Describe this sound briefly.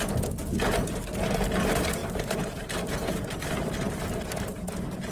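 Fish thrashing in the bottom of a metal boat, their tails drumming a rapid rattle on the hull.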